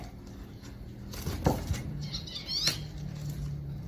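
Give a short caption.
Cardboard flap and box knocking, tapping and scraping as a cat bats at them.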